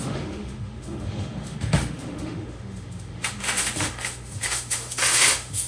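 Household handling noises: a sharp knock about one and a half seconds in and two bouts of rustling and clatter near the end, over a steady low hum.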